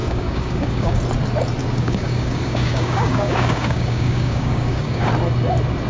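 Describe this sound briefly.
Grocery store background noise: a steady low hum with faint voices in the background and occasional knocks.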